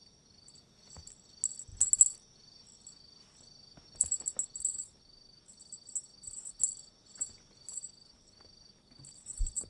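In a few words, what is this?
insects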